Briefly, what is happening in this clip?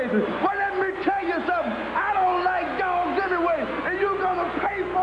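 Only speech: a man talking without pause.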